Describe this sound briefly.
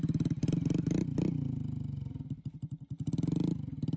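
Small motorcycle engine running and revving as it is ridden, its pitch rising and falling over and over.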